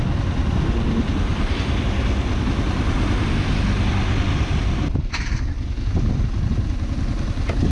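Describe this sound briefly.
A motorcycle on the move, with wind buffeting the microphone. After a quieter opening.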